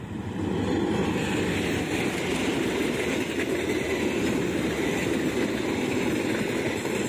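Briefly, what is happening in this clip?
Diesel-hauled passenger train passing at speed.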